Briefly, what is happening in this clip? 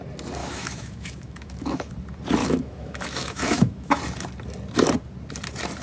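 Ramen slime, glossy slime with clay noodles worked through it, being kneaded, folded and pulled apart by hand.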